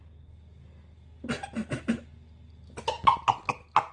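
Coughing in two runs of short hacks: four about one and a half seconds in, then a quicker, louder run near the end.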